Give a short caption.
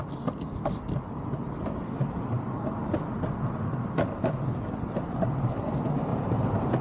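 Bustin Sportster longboard rolling over concrete sidewalk: a steady rumble of the wheels on the pavement, broken by many sharp clicks as they cross joints and cracks in the slabs.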